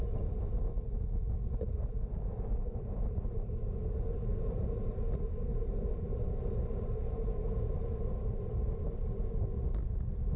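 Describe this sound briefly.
Wind buffeting a bike-mounted GoPro's microphone at racing speed on a road bicycle, a loud steady rumble with a constant hum over it and a few sharp ticks scattered throughout.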